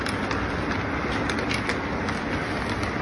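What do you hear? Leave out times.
Model train's wheels rolling along the track with a steady rumble and scattered light clicks as the double-stack intermodal cars pass.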